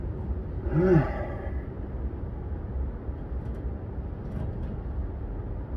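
A man's short voiced sigh of exertion about a second in, rising then falling in pitch, while he works on the parallel bars. Otherwise only a steady low background hum.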